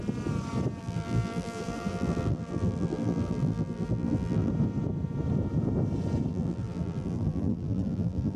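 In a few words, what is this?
model aircraft motor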